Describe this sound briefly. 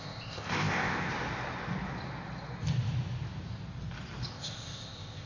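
Squash rally.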